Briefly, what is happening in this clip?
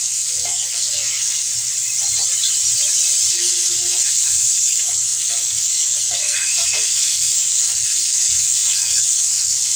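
Chicken pieces frying in hot oil in a wok: a steady sizzling hiss with scattered small crackles.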